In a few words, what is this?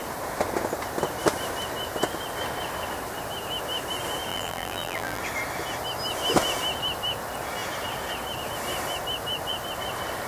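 outdoor ambience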